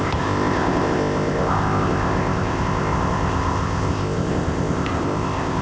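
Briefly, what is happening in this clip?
Busy street traffic heard from a moving bicycle: motorbike and car engines running and passing, their pitch sliding up and down over a steady low rumble.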